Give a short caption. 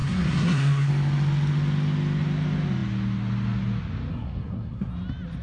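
Car engine running hard at high revs.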